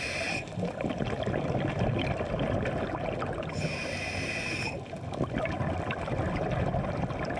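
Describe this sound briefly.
Scuba regulator breathing underwater.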